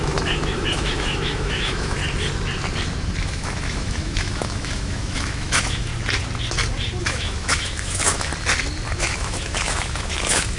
Nishihama shore, Shugakuin Imperial Villa, Kjoto - with helicopter
Kyoto, Kyoto Prefecture, Japan, 1 November 2014, ~16:00